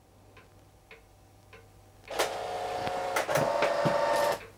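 IBM PC Convertible printer printing a single line of text: a run of about two seconds of mechanical printing that starts just before halfway and stops sharply, after a few faint clicks. It stops after one line instead of printing the rest of the file.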